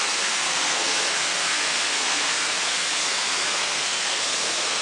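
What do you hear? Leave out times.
A steady, even rushing hiss with no pitch or rhythm.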